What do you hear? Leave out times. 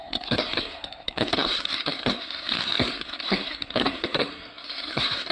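A consumer firework cake firing shot after shot: a rapid, uneven string of launch pops and crackling star bursts that runs without a break.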